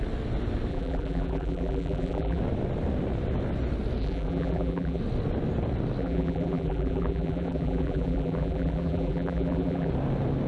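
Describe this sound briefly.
KTM RC 390's single-cylinder engine running at highway speed under a loud, steady rush of wind over the microphone. A faint engine note rises and falls in places.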